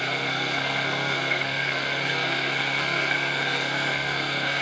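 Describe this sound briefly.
ATV engine running at a steady pace while riding, a constant drone with several held tones.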